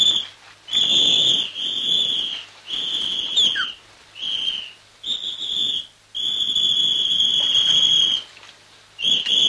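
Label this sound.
whistle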